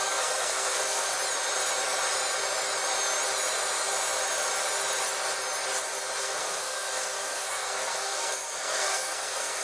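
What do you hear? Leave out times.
5-inch angle grinder with a flap (linishing) disc running steadily against the machined face of a cast steel anvil, a constant motor whine under the rasp of the abrasive on the steel. The disc is polishing off the machining lines.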